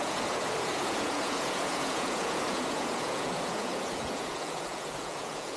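Small waterfall rushing over rocks into a pool: a loud, steady roar of water, easing slightly about four seconds in.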